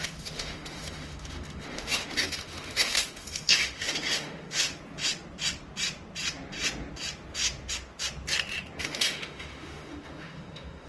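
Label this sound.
sandpaper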